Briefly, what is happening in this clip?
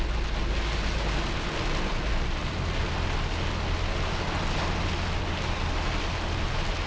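Heavy rain on a moving car and its tyres hissing on a soaked highway, heard from inside the car: a steady wash of noise over a deep rumble.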